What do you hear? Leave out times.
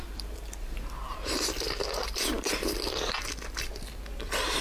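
Raw black tiger prawns being shelled by hand, close up: the shells crackle and snap in many small irregular clicks as they are pulled from the flesh, with wet chewing of the raw prawn mixed in.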